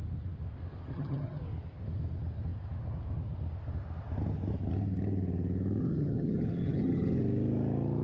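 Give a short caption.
A motor vehicle passing close by.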